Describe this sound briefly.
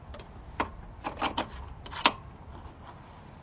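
A handful of sharp, separate metallic clicks and clinks from tools and engine parts being handled during a scooter teardown.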